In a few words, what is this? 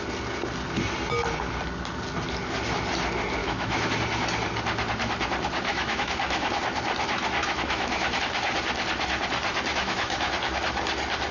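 scrubbing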